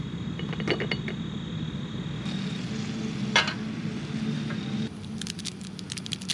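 Metal camp cookware clinking: light taps and one sharp clink about halfway through, then a quick run of small clinks near the end. Under it a steady low hum stops about four and a half seconds in.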